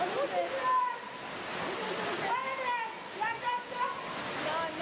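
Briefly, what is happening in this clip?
Steady rush of a waterfall pouring into a rock pool, with several voices calling out and shouting over it.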